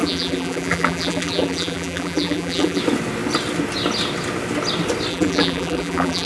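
Microwave oven running with a steady hum while floppy disks burn inside it, with scattered sharp crackles and pops from the burning plastic. A quick, high chirping repeats throughout.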